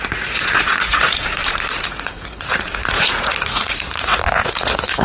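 Paper cupcake liners being folded by hand: faint, irregular crinkling and rustling of the pleated paper.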